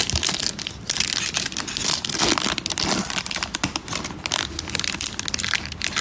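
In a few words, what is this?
card pack wrapper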